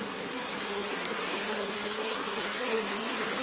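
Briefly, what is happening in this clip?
A colony of honeybees from a caught swarm, housed in a swarm trap, buzzing: a steady drone of many bees.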